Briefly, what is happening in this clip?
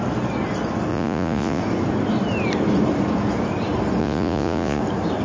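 Outdoor ambience: a steady low rumble with small birds chirping now and then, and a few faint clicks.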